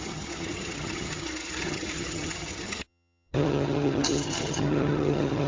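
Stick welding arc crackling and hissing. It cuts off abruptly at an edit about three seconds in, followed by a steady low hum, with the electrode struck into an arc again near the end.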